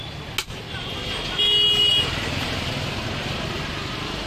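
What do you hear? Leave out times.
Vehicle horns tooting in passing traffic: three short, steady toots.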